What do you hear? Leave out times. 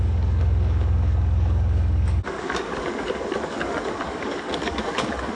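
LGB G scale steeple cab electric locomotive running under power from overhead wire.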